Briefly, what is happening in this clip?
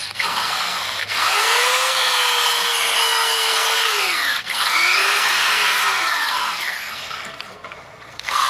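Handheld electric drill with a carbide tile-and-glass bit boring into 1/8-inch steel tubing.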